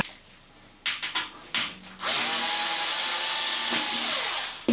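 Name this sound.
electric screwdriver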